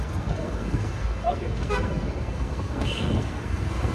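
Open-top safari jeep's engine running with a steady low rumble, heard from the back seat, with a short toot about two seconds in.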